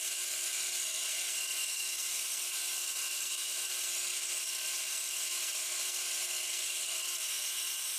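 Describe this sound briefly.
Benchtop metal lathe running, its cutting tool turning down a metal pulley: a steady motor whine with the hiss of the cut.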